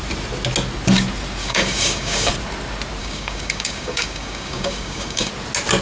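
Scattered light clicks and ticks of rubber loom bands snapping and scraping against the plastic pegs of a Rainbow Loom as the bands are stretched and hooked over the pegs by hand.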